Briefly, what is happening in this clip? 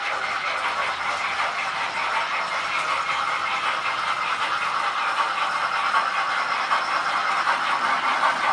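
Lionel Standard Gauge tinplate toy trains running on three-rail track: a steady rapid metallic rattle and whir of wheels and motors.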